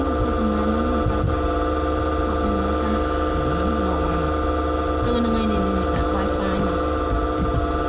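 Steady electrical mains hum on the recording, broken by a few short sharp clicks of a computer mouse: one near the start, two about a second in, and a few near the end.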